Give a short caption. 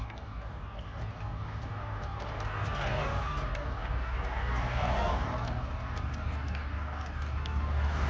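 Small stream in a paludarium trickling and dripping, with many small drips and a steady low hum underneath.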